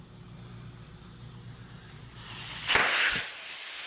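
CO2 hissing out of a vintage CO2 cork-popper's cartridge as it is released, starting about two and a half seconds in and going on to the end, with a single sharp click about three seconds in. The gas will not pass through the needle, so the pressure is being let off rather than driven into the bottle.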